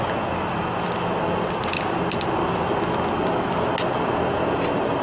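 Crickets trilling steadily and faintly. A few light clicks from a long-reach lighter break through, the sharpest about three and a half seconds in.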